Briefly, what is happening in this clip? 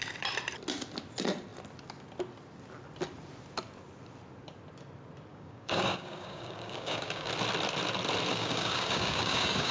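A few light clinks and knocks.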